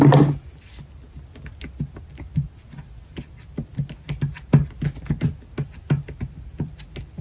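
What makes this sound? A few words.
hand tool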